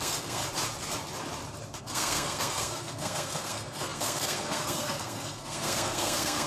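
Plastic bag crinkling and rustling as soaked yellow noodles are shaken out of it into a cooking pot, with irregular crackles throughout.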